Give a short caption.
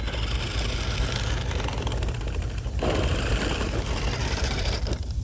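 Radio-controlled mud truck driving over loose gravel: its motor and drivetrain whir with a rapid clatter while the tyres crunch over stones, coming in several surges as it accelerates.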